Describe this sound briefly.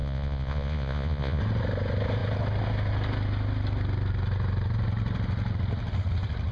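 Several ATV engines running together, mostly idling, with throttle blips that rise and fall in pitch now and then.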